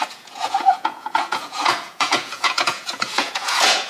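Clicks and knocks of a fold-out margarita glass rimmer's swivelling trays being fumbled shut, with rubbing between the knocks. The loudest knocks come about two seconds in and near the end.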